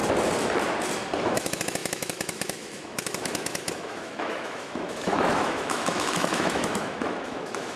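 Paintball markers firing in a game, shots from several players overlapping. Two rapid strings of about a dozen shots a second come around one and a half and two and a half seconds in.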